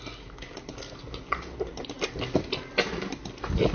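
Wet, irregular clicks and smacks of a mouth chewing raw octopus pushed in by the fingers.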